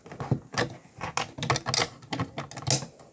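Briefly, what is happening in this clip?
Plastic LEGO pieces clicking and rattling as they are handled and pressed together, in irregular clicks.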